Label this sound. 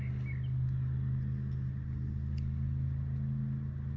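engine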